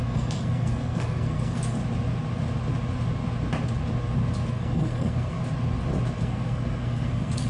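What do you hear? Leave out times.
A steady low mechanical hum with a faint whine on top, unchanging throughout, with a few light taps and clicks.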